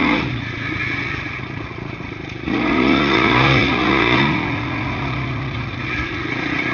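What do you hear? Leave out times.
ATV engine running under way, its revs climbing and dropping several times as the rider accelerates and eases off.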